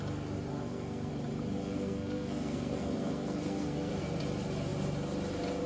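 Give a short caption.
Steady low machine hum running on without change, with a few faint clicks as the scroll saw's blade clamp is handled.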